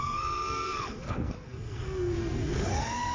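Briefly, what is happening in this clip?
FPV quadcopter's motors whining in a stack of pitches that rise and fall with the throttle.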